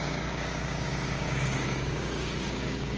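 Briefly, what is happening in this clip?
Pressure washer running steadily under load, with the hiss of water spraying from a rotary surface cleaner being pushed across concrete.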